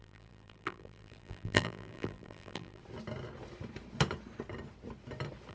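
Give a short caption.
Kitchen handling sounds: a stainless steel pot and spatula knocking and clinking while a cotton cloth rustles. Later comes a denser stretch of wet, splashy noise as thick homemade yogurt is poured from the pot into a cloth-lined strainer, to be strained into Greek yogurt.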